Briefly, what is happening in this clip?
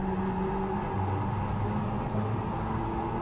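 Renault Mégane RS Trophy-R's 1.8-litre turbocharged four-cylinder heard from inside the cabin, pulling hard at full throttle in third gear with the revs climbing towards the limiter.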